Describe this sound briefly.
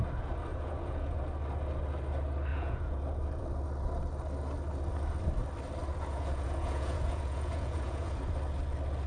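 Trail bike engine running steadily under way, with a continuous low drone and road and wind noise, and a couple of brief knocks from bumps in the track.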